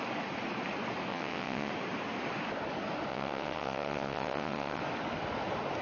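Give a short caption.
Steady rushing of a shallow river flowing over rocks.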